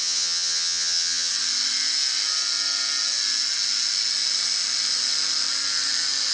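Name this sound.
angle grinder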